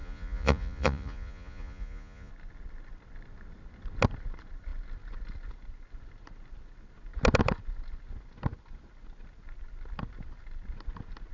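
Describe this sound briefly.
Mountain bike rolling down a loose gravel track: a steady rumble of tyres on stones and wind on the microphone, broken by sharp knocks and rattles as the bike and its handlebar-mounted camera jolt over bumps.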